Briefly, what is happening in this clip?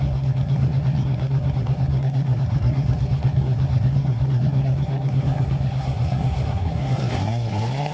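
Demolition derby car's engine idling steadily.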